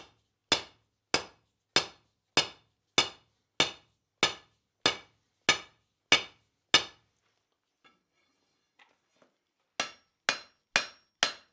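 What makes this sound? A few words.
hammer and anvil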